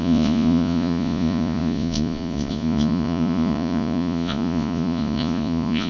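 Train rolling past on the tracks: a steady low rumble, with a few short high-pitched squeaks.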